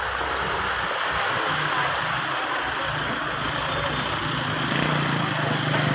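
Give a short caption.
Floodwater rushing and splashing across a road, with vehicle engines running through it.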